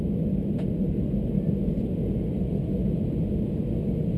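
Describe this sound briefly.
Steady low rumble inside an Airbus A321 cabin as the airliner taxis slowly onto its stand with its engines at idle.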